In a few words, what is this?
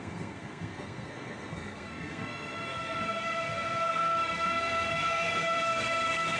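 train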